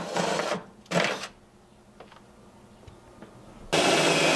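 Cordless drill boring into the bus's sheet-metal wall, a loud whir in runs. One run fills the first moment, a short one comes about a second in, and a longer run starts about four seconds in.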